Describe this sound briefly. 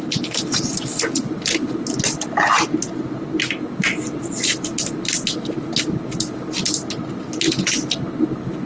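Crinkling and tearing of a trading-card pack wrapper in irregular bursts, with small clicks and rustles of cards being handled, over a faint steady hum.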